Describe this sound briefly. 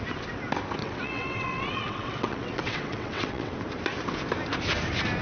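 Tennis rally: sharp racket-on-ball strikes and ball bounces at irregular intervals.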